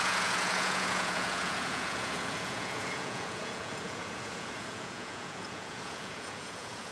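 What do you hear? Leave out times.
Vehicles passing by.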